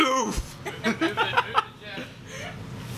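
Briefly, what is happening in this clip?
2020 Ford Mustang GT's 5.0 Coyote V8 idling steadily through a muffler-deleted exhaust, super loud.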